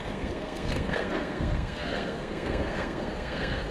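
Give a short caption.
Steady rush of wind on the microphone of a moving road bike.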